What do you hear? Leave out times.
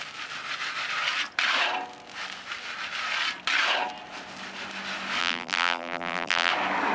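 Salt being stirred and scraped around a hot pan as boongra (far-far) snacks dry-roast in it: a run of irregular rasping strokes.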